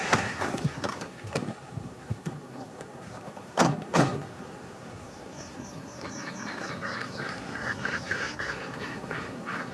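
A car door shuts with a single thud about three and a half seconds in. A little later a bird calls a quick run of about a dozen short falling notes.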